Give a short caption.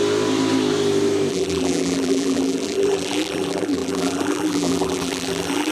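Mud racing truck's engine at wide-open throttle on a mud drag run.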